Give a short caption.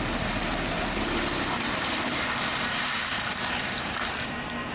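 Scania R500 hook-lift truck's V8 diesel engine running as the loaded truck drives slowly away.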